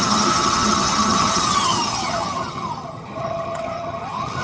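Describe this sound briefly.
Servo 150 power feed driving a Bridgeport mill's X-axis table at rapid traverse: a steady, high electric-motor-and-gear whine.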